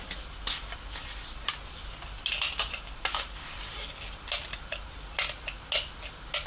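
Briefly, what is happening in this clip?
Hard plastic toy doctor-kit pieces handled.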